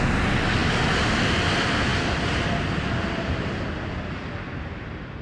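Jet aircraft passing and flying away: a loud, broad rushing engine noise that fades steadily over several seconds.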